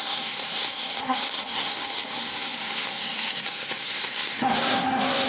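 Stick (arc) welding electrode burning along the edge of a stacked copper and high-carbon steel billet, the arc crackling and sizzling steadily: the layers are being welded together before forging. About four and a half seconds in this gives way to a wire brush scrubbing the fresh weld in about four quick strokes, over a steady hum.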